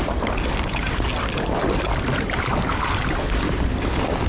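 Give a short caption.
Hooked fish splashing and thrashing at the water's surface as it is scooped into a landing net, with knocks from the net and rod being handled.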